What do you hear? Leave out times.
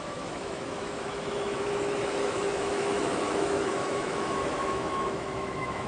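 Jet engines of a Batik Air Airbus A320-family airliner at takeoff thrust as it climbs out.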